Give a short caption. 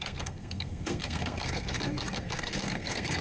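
Domestic straight-stitch sewing machine, set to its longest stitch, stitching a row through cotton fabric with fast, even needle ticks.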